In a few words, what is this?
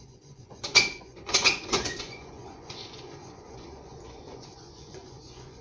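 pencil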